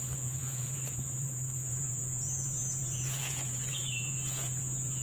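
Steady high-pitched insect chorus, an unbroken trilling buzz of forest insects, over a low steady hum, with a couple of brief faint rustles past the middle.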